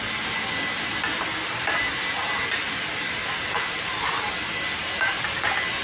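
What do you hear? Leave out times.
Knife slicing a thin egg omelette into strips on a plate.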